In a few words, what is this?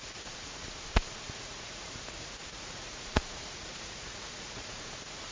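film noise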